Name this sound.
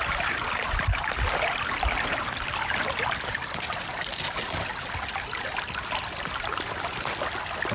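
stream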